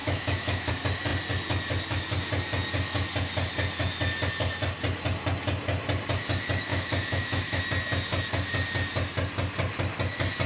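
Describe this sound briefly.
Large vertical band saw running with a fast, regular pulsing thump, its blade ripping lengthwise through a long wooden plank. A faint high whistle comes and goes over the machine.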